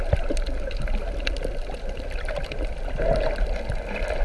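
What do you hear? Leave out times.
Muffled underwater water noise heard through a GoPro held below the surface: steady sloshing and gurgling with scattered small clicks.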